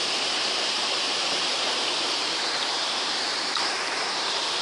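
Heavy rain pouring steadily onto the trees in a thunderstorm, an even rushing hiss. A single sharp tick sounds about three-quarters of the way through.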